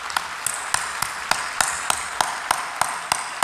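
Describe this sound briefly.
Audience applause.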